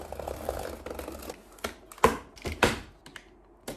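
Knife slicing through packing tape along a cardboard box seam: a rasping drag for the first second and a half, then a few sharp snaps and taps.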